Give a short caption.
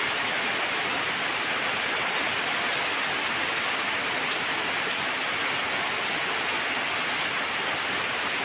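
Heavy monsoon rain drumming on corrugated metal roofs and streaming off the eaves in a steady, even hiss, with scattered drop ticks.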